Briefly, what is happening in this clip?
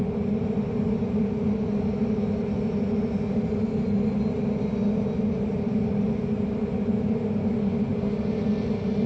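A steady low droning rumble with no break or change.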